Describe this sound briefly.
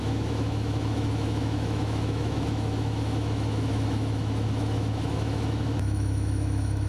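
Piston engine and propeller of a Van's RV light aircraft, heard inside the cockpit as a steady drone. Its pitch shifts in steps several times as the power setting changes during aerobatic manoeuvres.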